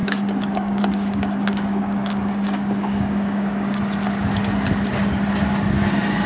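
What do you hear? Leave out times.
A steady low hum.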